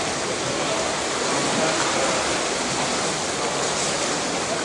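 Steady rushing water noise from a camera submerged in a swimming pool.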